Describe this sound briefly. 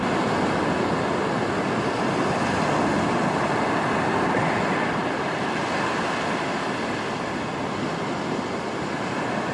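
Sea surf breaking and washing up a flat sandy beach: a steady rush that swells and eases gently as the waves come in.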